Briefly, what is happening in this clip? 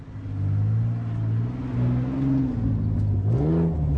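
Off-road 4x4 vehicle's engine running and revving.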